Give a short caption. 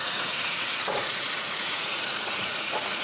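Sliced onions and halved cherry tomatoes sizzling in hot oil in a frying pan: a steady hiss, with a few light taps of the spatula.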